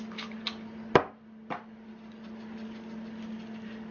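A few short hissing puffs from a pump oil mister sprayed onto a salmon fillet. A sharp knock follows about a second in, with a lighter knock just after, as the sprayer is set down on the counter. A steady low hum runs underneath.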